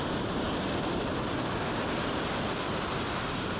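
Ocean surf breaking and washing up a sandy beach: a steady, unbroken rush.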